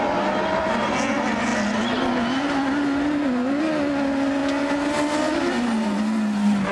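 Buggy 1600 class autocross buggies racing on a dirt track, their engine note wavering up and down in pitch as they accelerate and lift.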